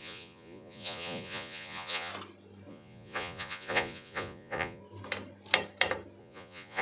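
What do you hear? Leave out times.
Steel spatula spreading sauce over a toasted burger bun on a flat iron tawa.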